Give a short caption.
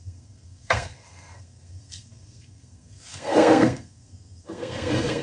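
Dishes being handled on a kitchen countertop.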